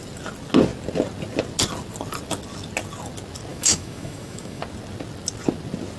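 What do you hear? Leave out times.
Sharp, crisp crunches of a person biting off and chewing pieces of a hard, brittle grey slab, close to the microphone.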